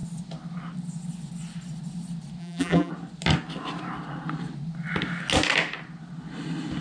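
Small hand-tool work on a circuit board: a screwdriver turning a small screw, then a few sharp clicks and knocks as the board and screwdriver are handled and put down on a cutting mat. The loudest cluster of knocks comes about two-thirds of the way in. A steady low hum runs underneath.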